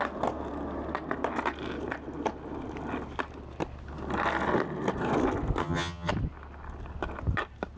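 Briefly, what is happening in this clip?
Footsteps scuffing on a concrete sidewalk while a skateboard is carried, with irregular sharp clicks and knocks.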